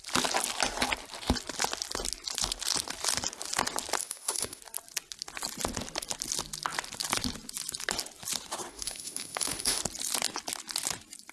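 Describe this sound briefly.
Plastic bubble-wrap zip pouch being handled and pulled open at its seal: crinkling plastic with many sharp clicks and cracks.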